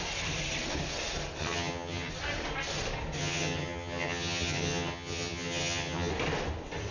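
Two 3 lb combat robots jammed together, rattling and scraping as they strain against each other, over a low steady rumble.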